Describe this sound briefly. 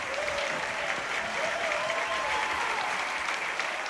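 A large audience applauding steadily, with a few faint voices calling out over the clapping.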